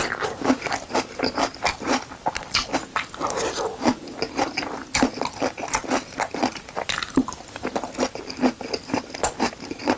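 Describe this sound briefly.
Close-miked chewing and biting of chungmu gimbap and its spicy squid and radish kimchi side dishes: a dense, irregular run of wet mouth clicks and short crunches.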